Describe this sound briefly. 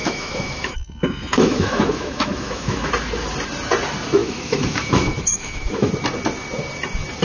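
Automatic N95 cup mask machine running: a steady clatter from its chain conveyor and stations.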